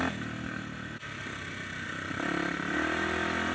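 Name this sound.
motorcycle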